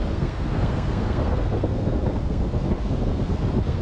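Strong wind buffeting the microphone in a steady low rumble, with sea surf beneath it.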